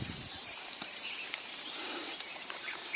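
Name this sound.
insects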